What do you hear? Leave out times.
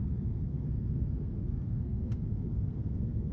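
Steady low rumble inside the cabin of an Airbus A330-300 with Rolls-Royce Trent 700 engines: engine and airflow noise.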